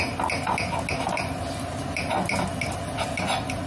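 A knife cutting through a venison cheeseburger, its strokes clinking and scraping against the dish. The clinks come quickly, about four a second, in two runs with a short pause between them.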